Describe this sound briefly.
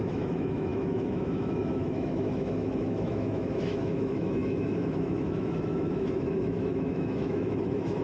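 Steady running noise of a light-rail train car heard from inside the carriage.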